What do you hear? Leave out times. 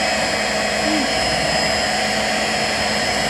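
Electric hand mixer running at a steady speed, its beaters whirring through cake batter.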